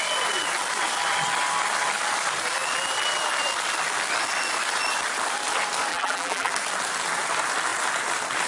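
A large crowd applauding steadily, easing off slightly near the end.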